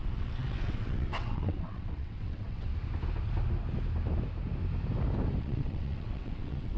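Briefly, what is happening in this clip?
Ride noise inside a moving road vehicle: a steady low engine and road rumble, with three sharp knocks or rattles spread through it.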